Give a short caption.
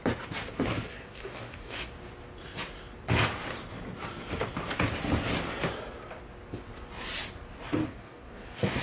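Handling noise inside a car: a run of knocks and clatter with bouts of rustling as a cardboard box of parts is lifted off the seat and moved.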